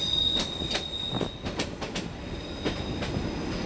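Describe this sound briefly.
Passenger train running over jointed track, its wheels clicking over rail joints.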